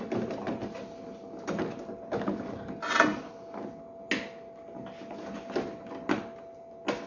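Irregular light clicks and knocks of plastic parts and wiring being handled inside an opened microwave as the door-switch tray is worked loose, the loudest about two and a half seconds in.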